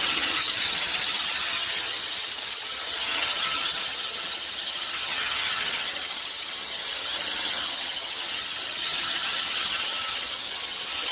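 Band sawmill blade cutting through an old teak log: a steady hissing rush that swells and eases a little every few seconds.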